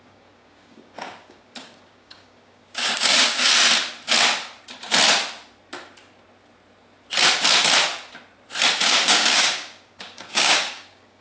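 Cordless impact wrench hammering in several short bursts, running down the head bolts of a Comet P40 diaphragm pump. There are a few light metal taps about a second in, before the first burst.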